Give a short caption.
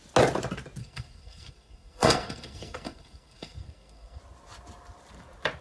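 Axe splitting firewood on a chopping block.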